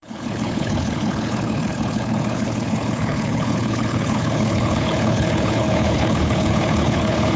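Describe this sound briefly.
Volvo TD61ACE six-cylinder turbo diesel of an Åkerman H7Mc excavator running steadily.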